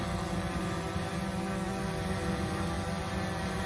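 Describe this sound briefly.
Small quadcopter drone hovering low, its propellers giving a steady buzzing hum of several pitches together.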